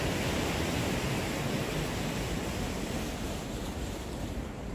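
Sea surf washing onto the shore, stirred up by days of wind and rain, with wind on the microphone; the hiss thins out near the end.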